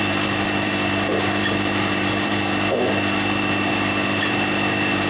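Low steady hum and room tone with no clear bird calls; two faint soft knocks, about one second and three seconds in, the second a little louder.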